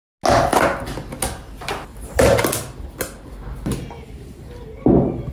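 Glassware being handled while drinks are set out: a series of sharp clinks and knocks with short ringing tails, three of them louder and about two seconds apart, starting about half a second in.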